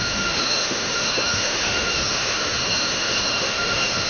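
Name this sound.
belt sander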